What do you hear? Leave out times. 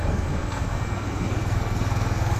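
Motorcycle engine running steadily while riding, with road and wind noise.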